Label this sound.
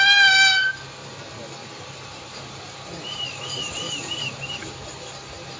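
people yelling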